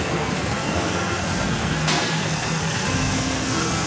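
An engine running steadily, with a single sharp knock about two seconds in.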